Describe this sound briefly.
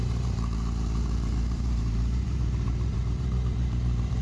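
Honda CBR1000RR Fireblade's inline-four engine idling steadily through a Pipe Werx aftermarket exhaust silencer.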